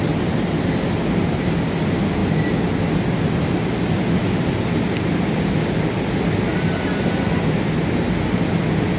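Steady low rumble and hiss on an underground station platform, with no distinct knocks or horns. A diesel-electric locomotive running light is approaching from far down the track.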